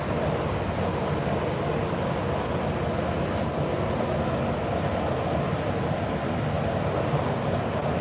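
Steady drone of a spray booth's ventilation fan running, an even rushing noise with no change in level.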